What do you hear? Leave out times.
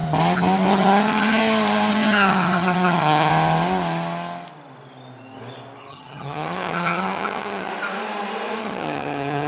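Small race car's engine revving hard, its pitch climbing and dropping again and again as the driver accelerates, shifts and brakes between slalom cones.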